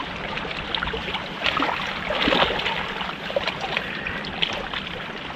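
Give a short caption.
Steady rush of river water, with a few short knocks over it.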